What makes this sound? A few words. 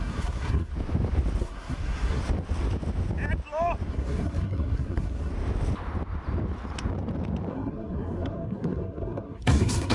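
wind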